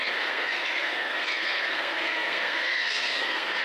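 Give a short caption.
A large flock of birds calling at once: a dense, unbroken chatter of short overlapping calls.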